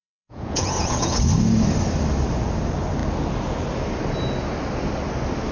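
Mercedes-Benz ML63 AMG's 6.2-litre V8 exhaust starting up: a sharp click, a short loud flare about one and a half seconds in, then a steady idle.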